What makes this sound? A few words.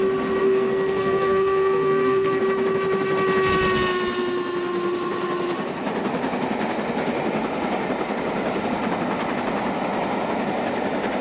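steam train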